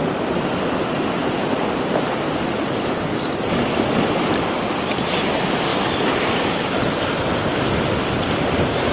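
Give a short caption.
Sea waves washing onto the shore.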